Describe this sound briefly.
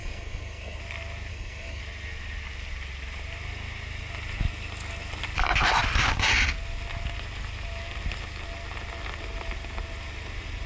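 Jeep Wrangler on mud tires crawling along a snowy, muddy dirt trail, with a steady low rumble of engine and tyres.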